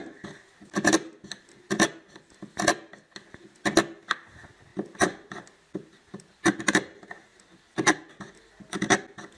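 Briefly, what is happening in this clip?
A small wooden hand plane taking four long strokes across wood, each shaving swishing off.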